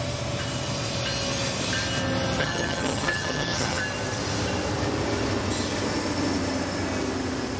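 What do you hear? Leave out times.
Diesel freight trains passing close by: locomotive engine rumble with the clatter and squeal of freight-car wheels on the rails.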